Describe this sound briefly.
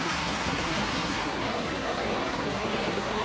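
Mountain stream water rushing over a rock shelf and weir: a steady, loud rush of flowing water.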